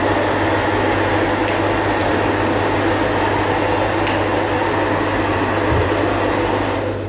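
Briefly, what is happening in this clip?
Handheld hairdryer blowing steadily with a low hum, heating melamine film so it lifts from a cabinet door.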